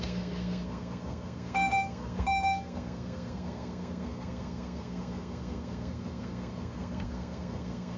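Maytag front-load washer running with a steady low hum as its drum turns. Its control panel beeps: two short beeps about one and a half seconds in, and one more near the end.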